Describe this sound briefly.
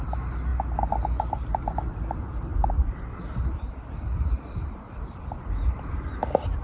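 Outdoor ambience.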